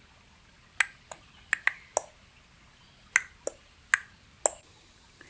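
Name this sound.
breathing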